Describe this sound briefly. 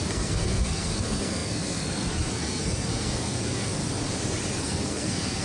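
Steady high-pitched outdoor hiss with no clear single source, and a few faint soft knocks.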